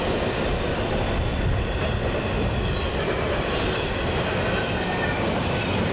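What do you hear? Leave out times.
Union Pacific intermodal freight train's container and flat cars rolling past, a loud steady rumble of steel wheels on rail with a continuous clickety-clack of wheels over rail joints.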